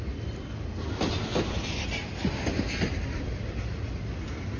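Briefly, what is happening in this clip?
Freight train of enclosed autorack cars rolling past: a steady low rumble of steel wheels on rail, broken by irregular clicks and knocks as the wheels cross rail joints.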